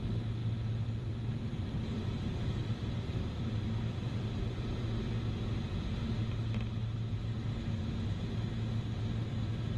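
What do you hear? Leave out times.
Avro Lancaster bomber in cruising flight: its four Merlin V12 piston engines and propellers make a loud, steady, deep drone with a strong low hum.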